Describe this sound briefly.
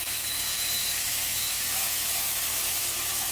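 Minced garlic and shallot sizzling in hot olive oil in a nonstick frying pan as they are stirred with chopsticks.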